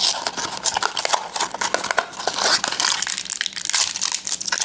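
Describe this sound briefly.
A small cardboard blind box is opened and the foil packet inside is torn and crinkled open by hand.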